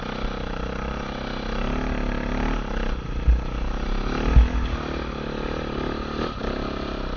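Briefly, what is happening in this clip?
Dirt bike engine running as the bike rides over beach sand, its pitch rising and falling with the throttle several times. Heavy wind rumble on the camera's microphone runs under it.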